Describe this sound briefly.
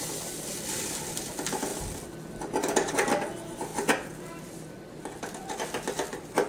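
Measuring spoon scraping and tapping inside a container of caked sea salt to break it loose.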